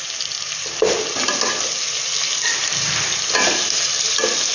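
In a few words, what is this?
frying food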